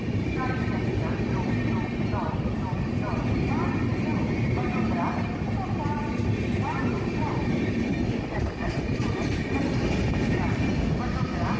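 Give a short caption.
Double-decker coaches of the 12931 AC Double Decker Express running past on the rails, a loud steady rumble of wheels and running gear with some clickety-clack.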